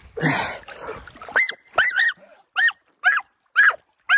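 A splash of water near the start, then a dog giving short, high-pitched yelping barks, about two a second. The dog is anxious because its owner has dived under while swimming, and it takes him for drowning.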